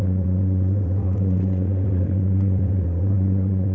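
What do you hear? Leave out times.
Jet airliner's rear-mounted turbofan engines heard from inside the cabin during the climb after takeoff.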